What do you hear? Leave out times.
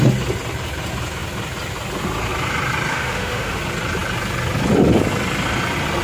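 A vehicle engine running at low speed in slow traffic, heard from inside the cabin, with steady road noise.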